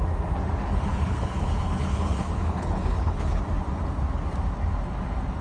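Ford F-350's 6.0 Power Stroke V8 turbo-diesel and road noise heard from inside the cab while driving, a steady low rumble. The intermittent RPM-related whine being chased has dropped out for now.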